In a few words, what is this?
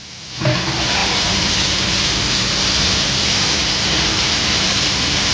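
dishes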